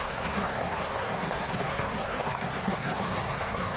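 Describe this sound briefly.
Shallow stream water rushing steadily past and through a small homemade floating paddle-wheel water turbine.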